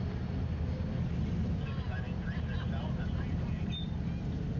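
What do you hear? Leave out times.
Freight train of tank cars rolling past with wheels rumbling and clicking over the rails.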